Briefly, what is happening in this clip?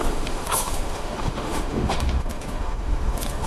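Close-miked chewing and biting of soft boiled dumplings, with many small mouth clicks throughout.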